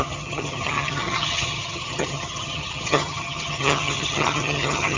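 Spinach and mushrooms sizzling softly in a nonstick pan as a wooden spatula stirs them, with a few light scrapes and taps of the spatula against the pan. The mix is being fried down to drive off its remaining water.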